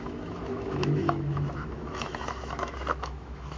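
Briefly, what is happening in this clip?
Paper teabag sachet and thin paperboard teabag box handled: the sachet slid against the card and the box's tuck flap opened, giving scraping, crinkling and sharp little clicks of card.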